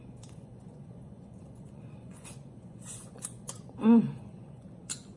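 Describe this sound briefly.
Close-up eating sounds: lip smacking and sharp wet clicks while chewing and sucking meat off a rotisserie chicken neck bone.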